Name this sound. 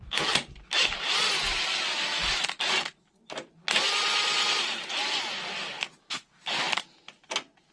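power tool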